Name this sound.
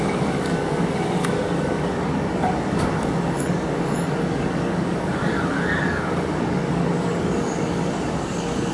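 train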